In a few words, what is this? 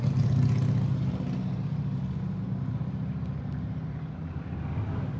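motor vehicle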